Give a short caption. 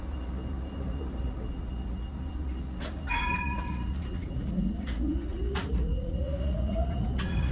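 Siemens Combino tram running with a steady low rumble.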